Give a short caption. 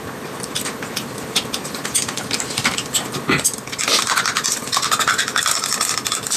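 Small clicks and scratches of eating at a table: chopsticks and chewing.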